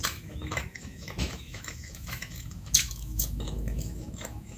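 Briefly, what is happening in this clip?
A person chewing a bite of boneless buffalo chicken, with scattered small mouth clicks.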